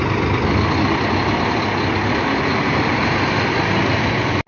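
Diesel engine of a coach bus idling steadily close by, an even low rumble. The sound cuts off abruptly near the end.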